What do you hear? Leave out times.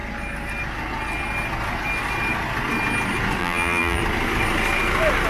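A vehicle's reversing alarm beeping repeatedly at one high pitch.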